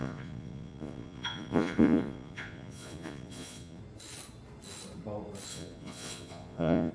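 Hand ratchet clicking in short repeated strokes, about two a second, loosening a bolt at the front of a Cummins 5.9 engine block. A few ringing metal clinks come about one and a half seconds in.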